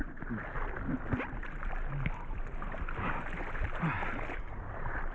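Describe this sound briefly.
Water splashing and rushing around a surfboard as a surfer paddles, hands stroking through the water beside the board-mounted camera.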